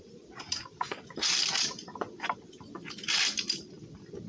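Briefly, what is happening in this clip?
Climbing gear on a via ferrata clicking and scraping in irregular bursts: carabiners clinking and sliding on the steel cable, with scuffs against rock, over a low steady rumble.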